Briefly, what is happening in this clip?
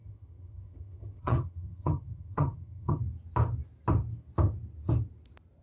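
A knife knocks about fifteen times on a wooden cutting board.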